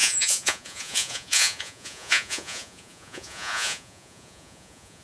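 Gamo Swarm air rifle being worked during trigger test-firing: an uneven run of sharp mechanical clicks and knocks, the loudest about a second in, stopping about three and a half seconds in.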